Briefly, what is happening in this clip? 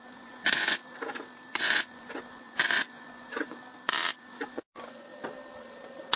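Steel drum being worked with an oxy-acetylene cutting torch and hand tools: a hiss and scattered metal knocks.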